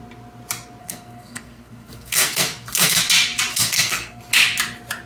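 Clear packing tape being pulled off the roll and torn, a series of short rasping rips starting about one and a half seconds in and lasting about three seconds, after a couple of light clicks.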